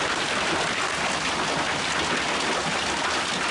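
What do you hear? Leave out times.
Hail and heavy rain pelting down in a supercell thunderstorm: a dense clatter of countless small impacts over a steady hiss.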